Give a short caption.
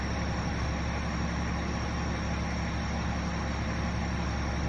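Parked fire engine's engine idling steadily, a constant low hum with a thin steady high-pitched whine above it.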